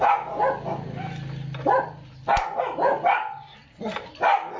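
A dog barking repeatedly in short yelps, with a couple of sharp clicks in between.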